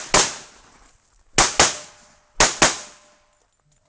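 Pistol shots: a single shot, then two quick pairs about a second apart, each pair fired within about a fifth of a second, as the shooter engages targets with double taps.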